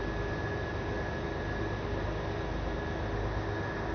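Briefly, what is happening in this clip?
Motorboat under way: its engine running steadily with a constant high whine, over the rush of water from the wake.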